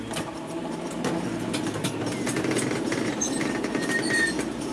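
Miniature railway train running along its track, heard from aboard the carriage: a steady rumble of the wheels on the rails with irregular clicks over the rail joints, growing louder about a second in.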